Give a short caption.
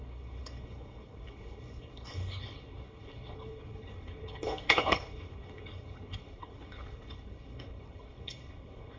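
Chopsticks and raw oyster shells clicking and clinking on a tray, with scattered faint clicks.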